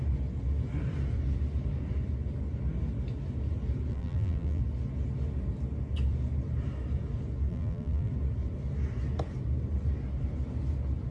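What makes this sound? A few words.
razor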